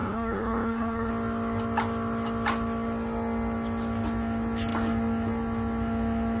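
Electric fuel pump on a 1977 Ford F-150 humming steadily as it primes the fuel system, with three short sharp clicks: one about one and a half seconds in, one about two seconds in, and one about four and a half seconds in.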